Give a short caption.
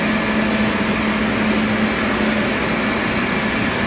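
Robot vacuum cleaner running, a steady mechanical hum with a faint higher whine. It grows a little louder.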